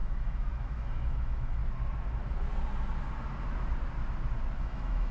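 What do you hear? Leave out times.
Steady deep road and engine rumble of a car driving through city traffic.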